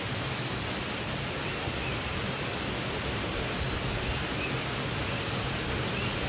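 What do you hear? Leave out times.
Forest ambience.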